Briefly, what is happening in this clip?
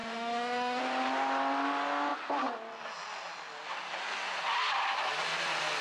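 Rally cars at full throttle, one after another, with engines revving hard, rising in pitch through each gear and dropping on the lift or shift, and tyres squealing and skidding.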